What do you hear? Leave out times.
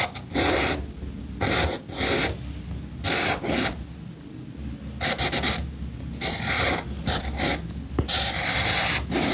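Graphite pencil scratching on paper in many short, irregular strokes as lines are drawn, with brief pauses between strokes.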